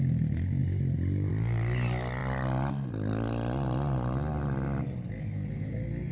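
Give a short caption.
Fuel-injected RPS Hawk DLX 250's air-cooled four-stroke single (230 cc) ridden hard on a dirt track: the engine revs up and drops back again and again through the turns and gear changes.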